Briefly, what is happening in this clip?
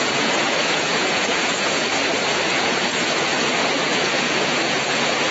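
Steady rushing of a flowing stream, an even, unbroken water noise.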